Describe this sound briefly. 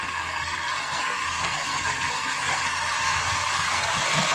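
Kubota DC-105X combine harvester running while it cuts rice, its engine and threshing machinery making a steady rushing noise.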